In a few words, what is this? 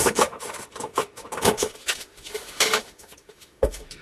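drywall work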